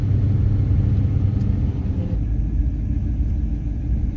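Steady low engine and road rumble inside the cab of a pickup truck towing a trailer. About two seconds in, the engine hum fades as the truck slows, leaving the road rumble.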